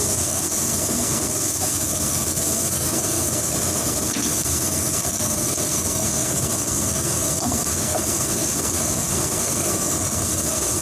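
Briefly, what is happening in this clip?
Vegetable kakiage deep-frying in hot oil in a frying pan: a steady high sizzle. A few sharp clicks come from the chopsticks against the pan as pieces are turned and lifted out.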